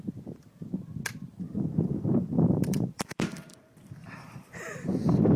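A .45-calibre percussion-cap black powder rifle: a click as the hammer falls on an old, damp cap that fails to fire, then the hammer is cocked again and a single sharp shot goes off about three seconds in. A louder rough noise follows near the end.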